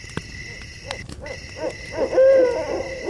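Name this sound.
owl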